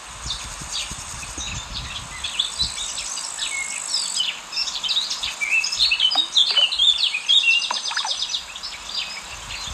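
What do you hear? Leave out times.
Many small birds chirping and singing in a busy chorus. A thin high buzz comes and goes several times, with brief stretches of low rumble beneath.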